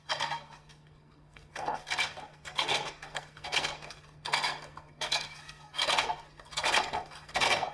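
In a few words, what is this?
pole lathe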